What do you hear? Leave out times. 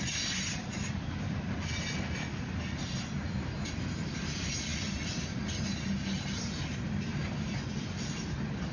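Freight cars of a passing train rolling by: a steady low rumble of wheels on rail, with repeated bursts of high hissing wheel noise.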